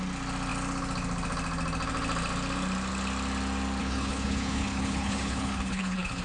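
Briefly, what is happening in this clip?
Freshly overhauled Detroit Diesel 2-71, a two-cylinder two-stroke diesel, running while its revs are raised and lowered several times by hand at the throttle.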